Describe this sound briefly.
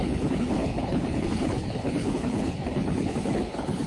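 Container freight train hauled by an EF210 electric locomotive passing close by, its wheels clattering rhythmically over rail joints and turnouts.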